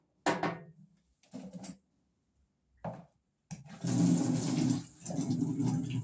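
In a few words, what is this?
water tap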